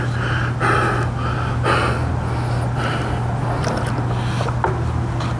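Heavy breathing of a boxer catching his breath after a round of heavy bag work, quick breaths at first and then slower. A single sharp click about four and a half seconds in.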